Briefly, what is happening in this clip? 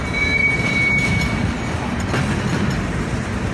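Freight trains rolling past: a steady low rumble of steel wheels on rail.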